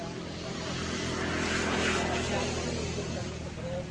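A propeller aircraft passing overhead: a steady engine drone that swells to its loudest about halfway through and then begins to fade.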